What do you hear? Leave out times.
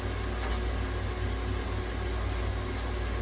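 Inhalation-therapy equipment (nebulizer and oxygen supply) running with a steady low hum as it fills the oxygen chamber with mist.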